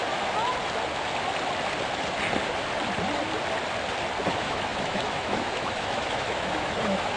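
Fast-flowing river current rushing steadily over a gravel bed.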